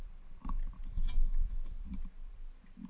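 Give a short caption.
Irregular clicking with low thumps.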